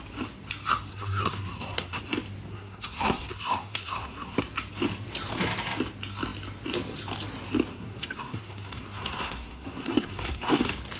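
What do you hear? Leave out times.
Biting and chewing of crumbly, snow-like packed ice: a dense, irregular run of crunches and crackles as the ice is bitten off and ground between the teeth.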